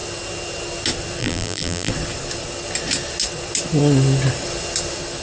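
Sharp metallic clicks from a click-type torque wrench and its ratchet as the cylinder head nuts on a 50cc two-stroke engine are tightened, scattered irregularly over a few seconds, with a brief low hum of a man's voice in the middle.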